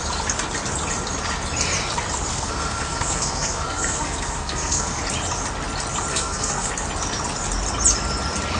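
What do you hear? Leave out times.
Water trickling steadily from a bamboo spout, with a few short, high bird chirps scattered through it.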